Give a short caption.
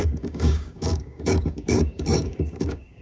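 Hand ratchet wrench clicking in quick back-and-forth strokes as it turns a bolt set in plastic.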